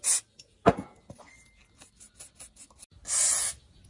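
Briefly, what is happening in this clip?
An aerosol spray can with a straw nozzle sprays liquid cleaner onto a small circuit board in several short hissing bursts. Sharp clicks come between the bursts, and a faint rubbing and scraping on the board comes before them.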